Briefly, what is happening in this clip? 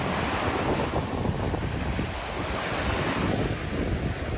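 Wind blowing hard across the microphone, a steady rush with uneven gusts buffeting it throughout.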